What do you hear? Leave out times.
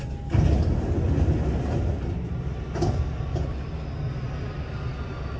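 Alstom Metropolis metro train standing at an underground platform, its steady low hum running throughout.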